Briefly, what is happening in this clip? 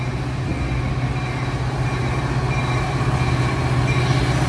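EMD F40PHM-3 diesel locomotive of a commuter train coming in at close range, its engine drone growing steadily louder.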